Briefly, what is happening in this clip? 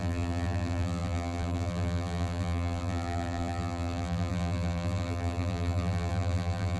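Small vintage Case tractor's engine running steadily under load as it pulls a tractor-pull sled, its pitch holding nearly constant.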